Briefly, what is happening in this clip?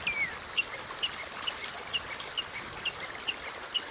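A small songbird singing over steadily flowing water.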